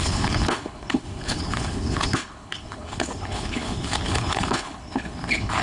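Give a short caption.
Wenzel hatchet chopping into a log.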